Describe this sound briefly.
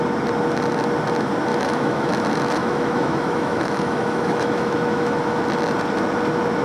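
Cabin noise of a Boeing 757-300 on final approach to landing, heard beside the wing-mounted engine: a steady rush of airflow and engine noise with a steady hum held at one pitch.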